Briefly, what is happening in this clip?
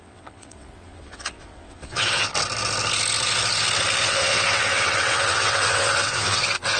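Scroll saw running and cutting through a stack of layered hardwood boards, a steady motor hum under the blade's rasping.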